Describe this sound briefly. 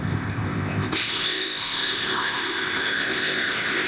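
A belt-driven wood-sawing machine running steadily while a block of wood is cut, with a whine that rises and falls in pitch.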